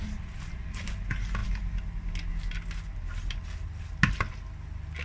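A utensil stirring a chopped prawn, lettuce and pineapple salad in a glass bowl: soft squishing of the wet pieces with scattered light taps against the glass, the sharpest pair about four seconds in.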